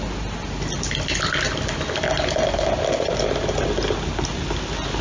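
Coke Zero poured from a can into a glass mug, starting about a second in: the liquid gurgles into the glass and fizzes.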